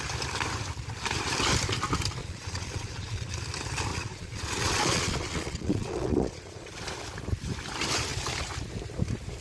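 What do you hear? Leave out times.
Muddy water splashing and squelching in irregular surges as hands dig through shallow mud and pull up water hyacinth plants, with leaves and stems rustling. A steady low rumble runs underneath.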